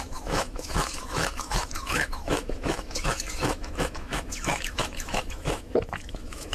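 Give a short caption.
Close-miked crunching and chewing of matcha-powder-coated ice, a dense run of rapid, irregular crunches.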